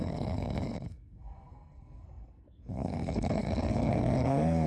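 A dog snoring: two long, noisy snores about two seconds each, the second ending in a brief rising-then-falling whine.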